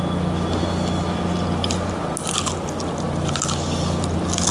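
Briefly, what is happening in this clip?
A person chewing and biting into crispy pata, deep-fried pork leg, with mouth noises and a few sharp clicks scattered through. A steady low hum runs underneath.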